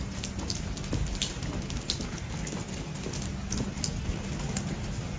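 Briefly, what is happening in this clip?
Footsteps on wet stone paving with scattered raindrop taps.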